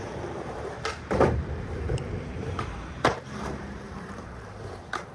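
Skateboard wheels rolling and rumbling over stone paving, with several sharp clacks of the board against the ground: about a second in, again just after, around three seconds and near the end.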